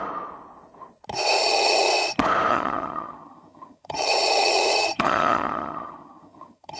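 Darth Vader's respirator breathing: slow, mechanical breaths through the mask, about one every three seconds, each inhale a steady hiss and each exhale fading away.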